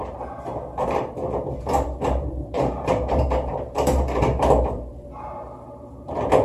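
Knocking and rattling at a closed wooden door: irregular clusters of sharp knocks with a few heavier thumps, the loudest near the end.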